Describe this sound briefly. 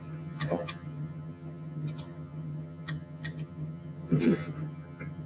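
Scattered computer mouse clicks.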